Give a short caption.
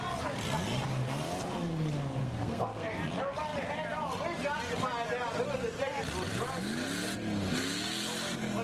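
Several dirt-track race car engines running and revving at once, their pitch rising and falling over and over as the cars accelerate, back off and pass.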